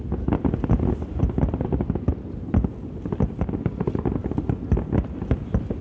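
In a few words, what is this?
fireworks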